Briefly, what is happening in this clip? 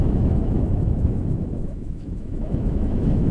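Air rushing over an action camera's microphone during a tandem paraglider flight.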